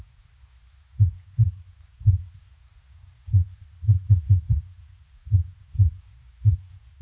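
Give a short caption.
A series of low, dull thumps, about fifteen of them, irregularly spaced and partly bunched together.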